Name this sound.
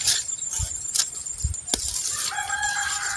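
rooster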